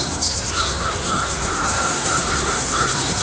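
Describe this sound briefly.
Countryside insect ambience: crickets and other insects chirping steadily.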